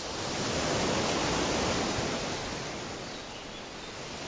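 Ocean surf washing onto a beach, a steady rushing that swells over the first second and eases off slightly near the end.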